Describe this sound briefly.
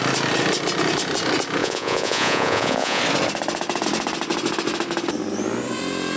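Two-stroke dirt bike engine running and revving, a fast rattle of firing pulses that swells and drops.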